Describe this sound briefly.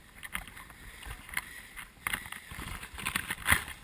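Wind rumbling on the microphone under scattered clicks and knocks of the fly reel and gear being handled, with light splashing as a trout is brought to the landing net in shallow water.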